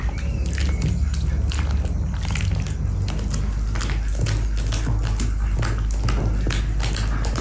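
A hand squeezing and kneading wet, oily dough in an enamel bowl: irregular soft squelches and sticky clicks.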